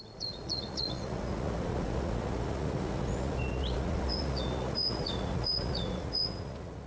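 Outdoor ambience: a steady low rumble with birds calling over it, a quick run of four chirps near the start, then a single rising call and a string of short high calls from about halfway through. The ambience fades in and fades out.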